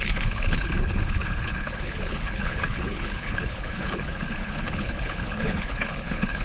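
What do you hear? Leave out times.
Steady low rumbling noise of a bicycle being ridden, with buffeting on the microphone. A thin, steady high tone runs underneath.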